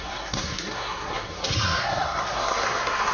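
Kendo fencers giving long drawn-out kiai shouts, with sharp knocks of bamboo shinai about half a second in and near the end, and heavy stamps of bare feet on the wooden floor around one and a half seconds in.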